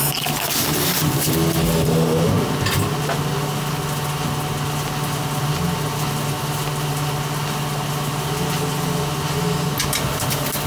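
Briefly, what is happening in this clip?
A steady low electric hum from an appliance or motor.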